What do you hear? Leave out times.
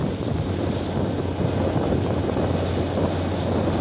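Steady low drone of a tuna longline fishing vessel's engine, under a loud rush of wind and churning sea water along the hull, with a few light knocks from work on deck.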